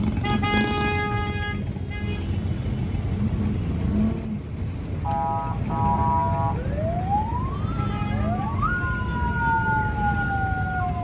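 Jammed city traffic: idling engines running steadily, with vehicle horns blaring. A long horn sounds about half a second in and two short honks come around the middle. In the last few seconds a siren-like wail rises and then slowly falls in pitch.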